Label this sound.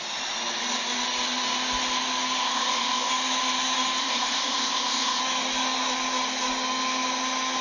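heat gun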